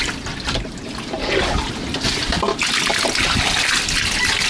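Water trickling and splashing off a net fish trap full of fish as it is lifted from the water, with a few sharper splashes.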